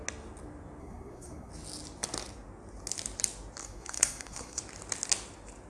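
Clear plastic shrink-wrap being peeled and pulled off a smartphone box by hand, crinkling with sharp crackles that come thick and fast in the second half.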